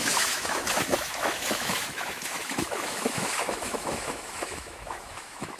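Water sloshing and splashing around a wader's legs as he wades through shallow river water, in many short, irregular splashes.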